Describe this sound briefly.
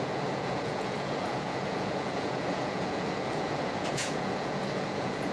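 Electric commuter train running at speed, heard from inside the passenger car: a steady rumble of wheels on rails that slowly grows a little quieter, with a faint tick or two.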